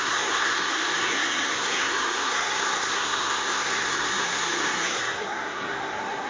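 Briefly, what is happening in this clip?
A machine motor running steadily with a constant hum and whine.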